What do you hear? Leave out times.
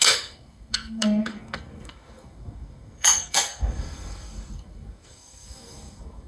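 Stirring in a bowl.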